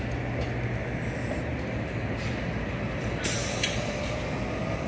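New Flyer XT60 electric trolleybus pulling away over steady street rumble, its drive giving a faint whine that rises slowly as it gathers speed. A short burst of hiss comes about three and a half seconds in.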